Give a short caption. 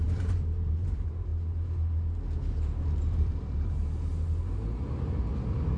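Scania engine of an Alexander Dennis Enviro400 double-decker bus running under way, heard from inside the passenger saloon as a steady low rumble with road noise.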